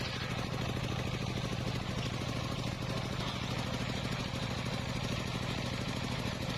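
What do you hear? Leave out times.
Engine-driven circular saw bench running steadily: a low engine hum with the hiss of the large disc blade as it rips lengthwise through a waru (sea hibiscus) log.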